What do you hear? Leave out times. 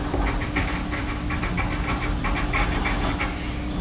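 Felt-tip marker and coloured pencil scratching on paper in short, irregular strokes as eyes are drawn, over a faint steady hum.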